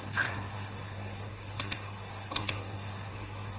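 Computer mouse clicking a few times, mostly in quick pairs, over a steady low hum.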